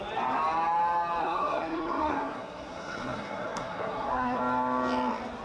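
Murrah buffalo calling twice: two long, steady, low moos of about two seconds each, the second a little lower in pitch.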